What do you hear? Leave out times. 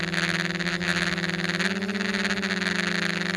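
F450 quadcopter's electric motors and propellers droning in flight: a steady hum with a rushing hiss of prop wash.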